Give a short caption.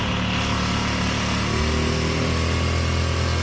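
Mercury 3.5 hp single-cylinder four-stroke outboard running steadily at speed, pushing the kayak at about 7 mph, with water rushing past the hull.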